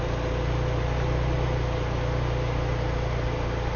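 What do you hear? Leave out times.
A steady low engine rumble with a constant mid-pitched hum, like a machine running at a distance.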